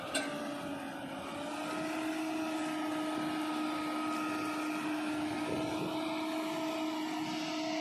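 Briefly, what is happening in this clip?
A loaded tipper truck's diesel engine and hydraulic hoist raising the dump body to tip a load of mud. A short click.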